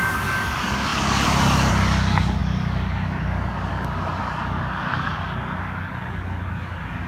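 Low rumble of a light rail train and street traffic, swelling about one and a half seconds in and then settling to a steady low hum.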